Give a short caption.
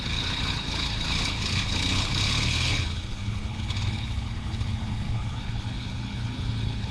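ATV engines running steadily as the quads drive along a muddy trail.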